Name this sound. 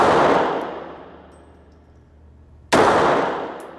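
pistol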